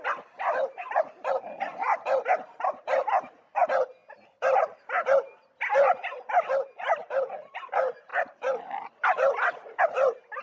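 A dog barking over and over in fast, high-pitched yapping barks, about two or three a second, with two short breaks midway.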